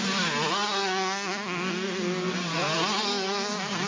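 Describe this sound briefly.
Several two-stroke motocross bikes racing, their engines revving up and down over one another.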